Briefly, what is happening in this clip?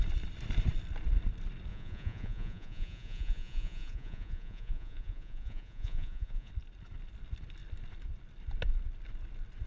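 Mountain bike, a Specialized Stumpjumper FSR Camber, riding fast over dirt singletrack: wind buffets the microphone with a steady rumble over tyre noise on the dirt, and the bike knocks and rattles sharply over bumps now and then.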